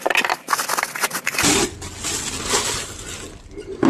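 Plastic packaging bag crinkling and rustling as it is pulled off a foam-packed item, dense at first and then softer, with one sharp knock near the end.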